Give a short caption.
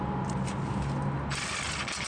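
Steady low hum of an idling vehicle engine, with scattered clicks and a short scrape of hand tools at a front wheel hub as the ABS wheel speed sensor is seated and its mounting bolt is turned with a socket on an extension.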